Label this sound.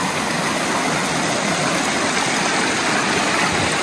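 stream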